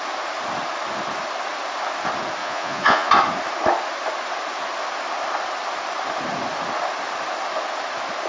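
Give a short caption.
Steady hiss with a few sharp clicks over it.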